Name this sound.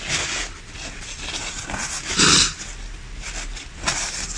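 handling noise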